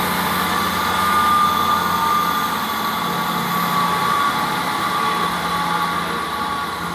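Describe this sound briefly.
Diesel passenger train running at the platform, a steady engine hum with a higher whine over wheel and rail rumble. The sound builds gradually.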